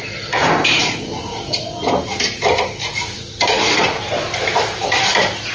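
A metal spoon stirring a thin cereal-and-milk mix in a small steel pan, scraping and clinking against the metal in irregular strokes.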